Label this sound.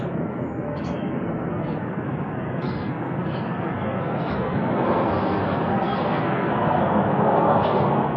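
birds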